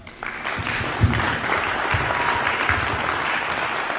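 A church congregation applauding, building up within the first half second and then holding steady.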